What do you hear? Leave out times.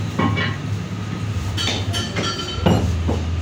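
Butcher's cleaver chopping lamb on a wooden chopping block: many sharp chops at an uneven pace, over a steady low hum.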